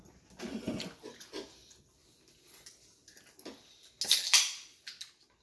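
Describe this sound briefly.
Close-up eating sounds: chewing and lip-smacking with clicks of a knife and fork on the plate.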